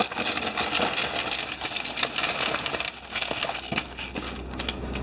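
A tubful of loose mixed coins (pennies, nickels, dimes and quarters) being poured into the intake tray of a coin-counting machine: a dense, continuous jingling clatter of many coins landing on each other, easing briefly partway through.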